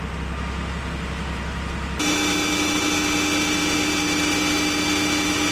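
Heavy machinery running: a steady low hum that switches abruptly, about two seconds in, to a slightly louder steady mechanical whine.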